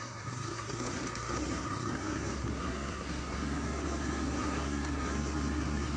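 Motorbike engine running steadily while riding along a dirt track, growing louder about a half to one and a half seconds in.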